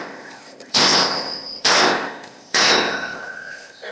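Four shots from a Smith & Wesson 686 revolver firing factory .38 Special rounds, about a second apart. Each shot is followed by the ringing clang of a steel plate target being hit, dying away over about a second.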